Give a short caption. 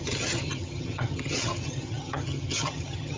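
Clothing rubbing and brushing against the phone's microphone.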